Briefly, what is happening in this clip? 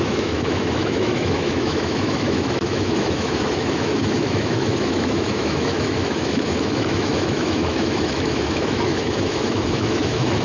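Water running steadily into a pond, with splashing as a buffalo calf is scrubbed and rinsed in it.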